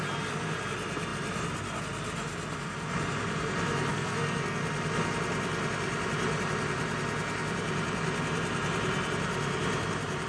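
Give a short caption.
Excavator's diesel engine running steadily under load, heard from the operator's cab, as its bucket pushes a vibratory roller compactor up a steep dirt road.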